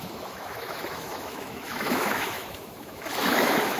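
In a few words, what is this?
waves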